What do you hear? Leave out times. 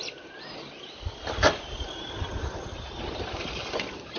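Radio-controlled short course truck running on a dirt track.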